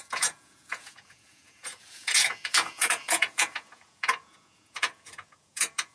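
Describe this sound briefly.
Hand tools and bolt hardware clinking on metal as a hex bolt is worked by hand into the support-arm mount.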